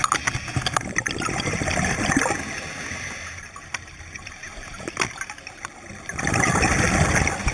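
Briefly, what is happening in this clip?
Scuba diver breathing underwater through a regulator.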